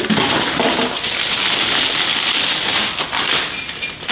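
Clear plastic packaging bag crinkling continuously as it is handled and pulled around a bagged organizer part.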